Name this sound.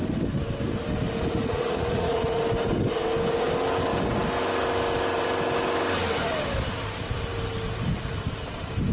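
car engine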